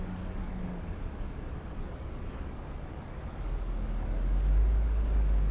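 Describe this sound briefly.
Road traffic.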